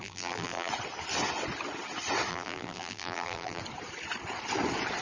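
Water splashing and pouring as a conical bamboo fish trap is lifted and plunged repeatedly into shallow water, with four louder splashes about a second apart.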